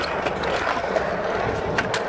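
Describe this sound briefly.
Skateboard wheels rolling over a concrete skatepark surface: a steady rolling noise with a few faint clicks.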